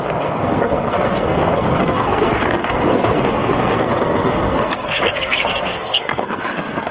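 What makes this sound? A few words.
skateboard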